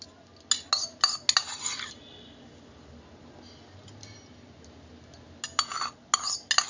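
A steel spoon clinking and scraping against a plate while tomato sauce is spooned on, in two clusters of quick taps: one about half a second in and another near the end.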